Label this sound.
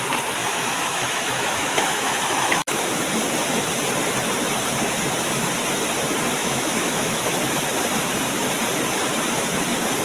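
waterfall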